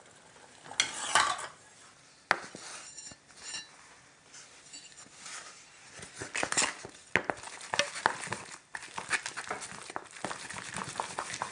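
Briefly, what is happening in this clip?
A pestle working rice in a bowl, a long dense run of quick knocks and scrapes.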